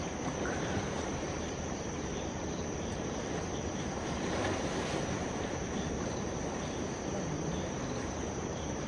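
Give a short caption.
Insects chirring in forest undergrowth: one steady, high-pitched, unbroken tone over a faint even hiss.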